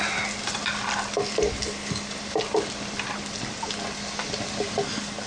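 Forks scraping and tapping on earthenware plates as a family eats, with a few short clinks, over a faint steady low hum.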